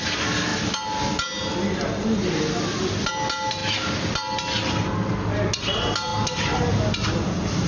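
Metal spatula clanking against a flat steel griddle (tawa) at an irregular pace as it chops and stirs an egg-and-green-masala mixture, each strike ringing briefly, over steady sizzling.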